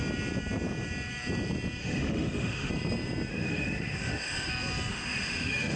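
Radio-controlled Hughes 500 scale model helicopter in flight: a steady high whine from its drive and rotors, drifting slightly in pitch. Gusty wind rumbles on the microphone underneath.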